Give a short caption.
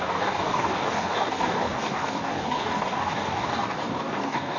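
Heavy earthmoving machines running steadily: a Caterpillar 385C excavator's diesel engine and hydraulics working as it digs and dumps earth into a Caterpillar 769D dump truck, with metallic clatter from tracked machinery.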